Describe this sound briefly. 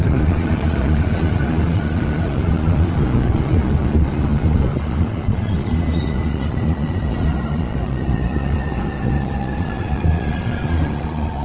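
Keihin-Tohoku line E233-1000 series commuter train running past on the adjacent platform track.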